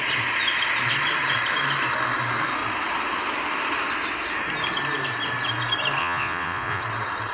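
Steady outdoor ambience of insects chirring, with faint bird chirps and an on-and-off low hum underneath.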